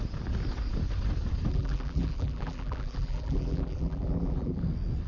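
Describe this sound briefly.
Wind buffeting the microphone of a camera on a moving mountain bike, with the Yeti SB150's knobby tyres on a dry dirt trail and small rattles and clicks from the bike.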